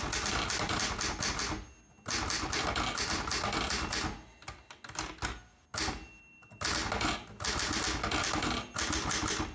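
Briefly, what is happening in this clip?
Zbrojovka Brno Zeta manual typewriter being typed on: rapid, clattering key and typebar strikes in long runs, broken by a few short pauses.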